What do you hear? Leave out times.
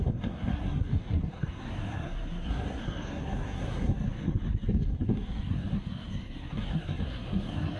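John Deere tractor's diesel engine running steadily as its front loader scoops and lifts soil and manure into a trolley.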